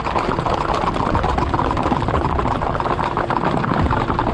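Hooves of a group of horses, Standardbreds among them, clip-clopping together in many quick, overlapping strikes.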